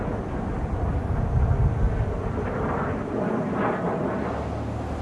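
Distant jet noise from Kawasaki T-4 trainers' twin turbofan engines flying overhead: a steady noise that grows louder in the middle of the stretch.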